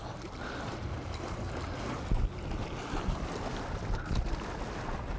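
Water rushing and splashing with wind buffeting the microphone as a small boat moves over the sea, with a brief thump about two seconds in.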